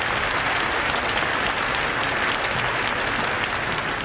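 Large crowd applauding, a steady dense clapping that starts to ease near the end, heard on an old archival recording of a papal address.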